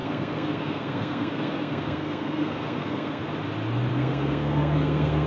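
Cabin sound of a 2001 Acura Integra on a wet road: the 1.8-litre four-cylinder engine running under a steady hiss of tyres on wet pavement. About three and a half seconds in, the engine note rises as the car speeds up, then holds at the higher pitch, a little louder.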